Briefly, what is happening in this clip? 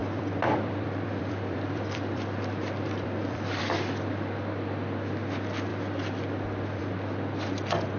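Knife carving a roast chicken on a cutting board: irregular sharp taps and knocks of the blade against the board as it cuts through the crisp skin and meat, a few of them louder. A steady low hum runs underneath.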